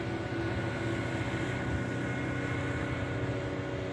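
Motorboat engine running at a steady drone, several steady tones over a low rumble, with wind and riding noise.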